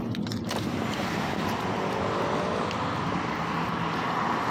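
Steady road and tyre noise of a car on a freeway, heard from inside the cabin, with a faint brief whine about two seconds in.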